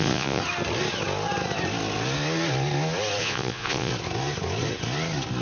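Enduro motorcycle engine revving in repeated short throttle bursts, its pitch rising and falling over and over, while the bike works its way up a steep rocky climb under load.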